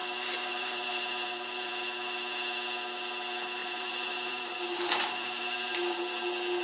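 Pfaff industrial sewing machine, its motor humming faintly and steadily. There are short runs of stitching about five seconds in and again near the end, with a few light clicks early on.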